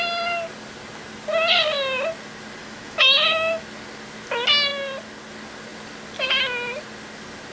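A domestic cat meowing over and over, six meows spaced about a second and a half apart, the last one short.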